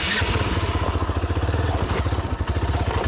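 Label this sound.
motorcycle engine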